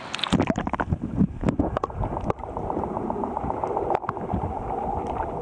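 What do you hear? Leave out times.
Sea water washing at the surface.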